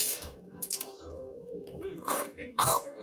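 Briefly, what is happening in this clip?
A few short mouth and throat noises from a boy.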